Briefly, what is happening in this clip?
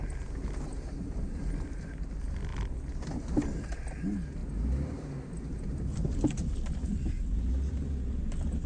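Off-road vehicle driving slowly over a rough dirt trail.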